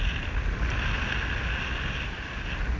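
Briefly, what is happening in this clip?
Wind buffeting a GoPro camera's microphone during a parasail flight, a steady low rumble, with a fainter higher whistle that comes and goes several times.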